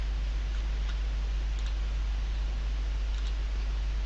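A few faint computer mouse clicks, spaced a second or two apart, over a steady low electrical hum and hiss.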